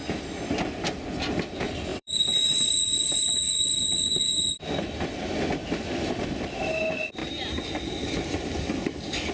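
Narrow-gauge White Pass & Yukon Route train running along the track, its wheels rumbling and clattering on the rails. About two seconds in, a high steady wheel squeal starts suddenly and lasts about two and a half seconds.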